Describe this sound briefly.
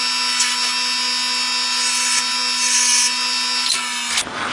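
Bench grinder's electric motor running with a steady hum and whine.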